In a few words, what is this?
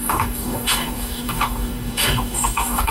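clicks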